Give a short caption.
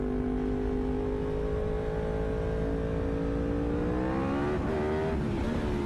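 Yamaha R1 crossplane inline-four sportbike engine under way, its note climbing and falling with the throttle and gear changes.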